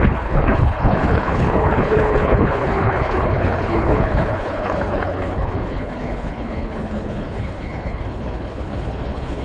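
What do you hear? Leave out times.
Riding noise from a moving electric bike.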